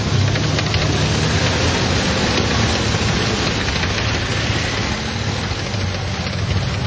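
Tank engines and tracks running: a steady low drone under a dense hiss that holds even throughout.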